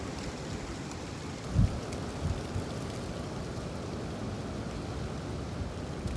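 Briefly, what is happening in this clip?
Strong wind blowing: a steady rushing hiss, with gusts buffeting the microphone in low thumps.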